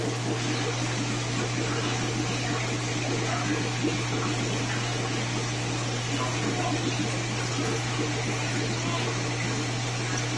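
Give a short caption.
Steady low hum of aquarium equipment with continuous bubbling and trickling from an air-stone bubble column in the tank.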